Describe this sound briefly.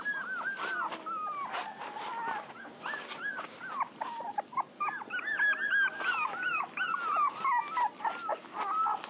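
Puppies whimpering: a rapid string of short, high whines that rise and fall in pitch.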